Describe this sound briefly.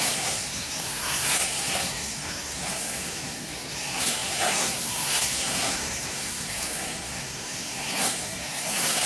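Wing slot cars racing.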